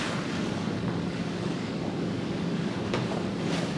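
Steady rustling of a faux-leather baseball jacket being pulled on over a cotton tee, with a brief click about three seconds in.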